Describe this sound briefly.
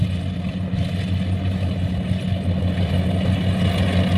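Kubota rice combine harvester running steadily while it harvests, its engine a constant low hum.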